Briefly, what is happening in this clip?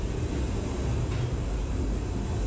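Ghost train car running along its track in the dark, a steady, loud, heavy low rumble with hiss above it.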